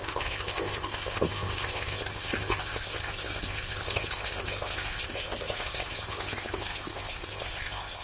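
Water from a garden pond's pump-fed water feature trickling and splashing over rocks into the pond: a steady, busy run of many small splashes.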